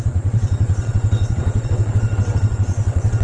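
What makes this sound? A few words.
motorcycle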